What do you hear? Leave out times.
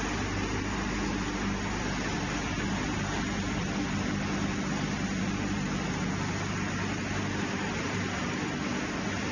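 Wood pellet production line machinery running steadily: an even, loud mechanical noise with a constant low hum from electric-driven plant equipment such as fans, conveyors and airlock feeders.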